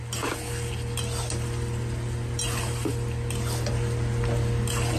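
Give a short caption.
Metal spatula stirring and scraping chicken pieces through oily masala in a steel kadai, with frying and clinks against the pan, over a steady hum.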